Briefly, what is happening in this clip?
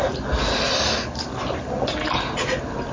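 Close eating sounds of a person eating momos: soft chewing and mouth noises with scattered small clicks and breaths.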